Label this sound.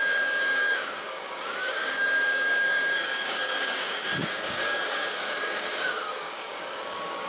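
hair dryer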